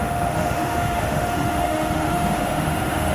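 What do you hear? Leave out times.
Diesel engine of a Bomag BW 211D-40 padfoot (sheepsfoot) roller running steadily as it compacts loose laterite, a constant drone with a steady hum over it.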